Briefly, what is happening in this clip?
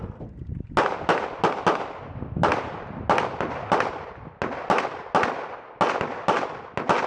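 Gunfire from a competitor shooting a timed three-gun stage: dozens of shots in fast strings broken by short pauses, each shot trailing off in an echo.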